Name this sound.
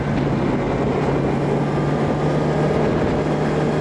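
motorcycle engine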